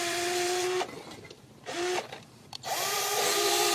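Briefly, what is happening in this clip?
Electric motors and gearboxes of an RC model CAT 330D excavator whining as it works its boom, arm and tracks. The whine stops and starts several times, with a few short breaks and dips and swoops in pitch as the functions change.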